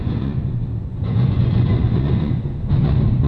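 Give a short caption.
Double-stack intermodal container cars rolling past, steel wheels on rail.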